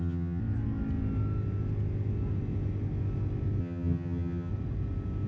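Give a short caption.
Jet engine noise inside the cabin of an Airbus A330 climbing after takeoff: a loud, steady rumble with a droning hum.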